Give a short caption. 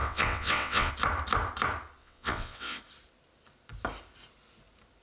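Chef's knife slicing green peppers on a wooden cutting board.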